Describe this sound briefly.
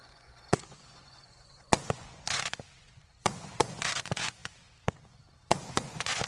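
Joker Fireworks 64-shot 15 mm (0.6-inch) firework cake, JF C15-64/01, firing: a quick run of launch thumps and bursts, each with a hissing tail.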